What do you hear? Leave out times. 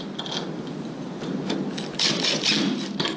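Cordless DeWalt impact driver driving small pointed screws into the steel edge of a sliding screen door.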